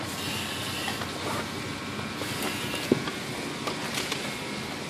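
Steady rumbling noise with a few sharp knocks, one about three seconds in and another near the end, as a firefighter in turnout gear and air pack crawls along a hose line through a maze of PVC pipe and wooden frames, his gear scraping and bumping against it.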